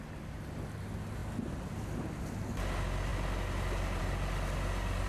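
A RIB under way on an OXE 150 hp four-cylinder diesel outboard: steady motor and water noise with wind on the microphone, stepping up sharply about three seconds in.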